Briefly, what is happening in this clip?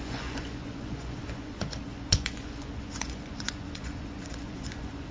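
Small clicks and light scrapes of fingers handling the keyboard ribbon cable and its board connector inside an opened MacBook Air, as the loose cable is being reconnected.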